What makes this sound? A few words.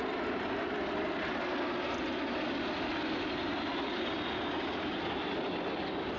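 jet aircraft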